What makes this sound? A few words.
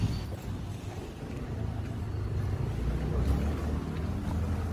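traffic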